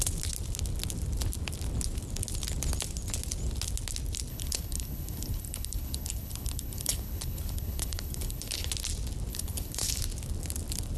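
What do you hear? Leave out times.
Wood fire crackling in a fireplace: burning logs giving off a dense, irregular run of small pops and snaps over a low steady background.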